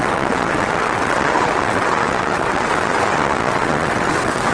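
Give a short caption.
Steady rush of wind over a helmet-mounted camera on a motorcycle moving at road speed, a loud even hiss that covers any engine sound.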